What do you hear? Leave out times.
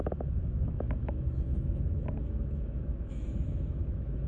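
Steady low road and engine rumble of a moving car, heard from inside the cabin.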